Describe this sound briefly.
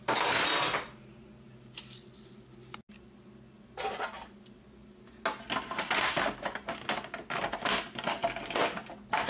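A metal spoon scraping and clinking in a glass dish as a crumbly ground mixture is spooned into a food processor bowl.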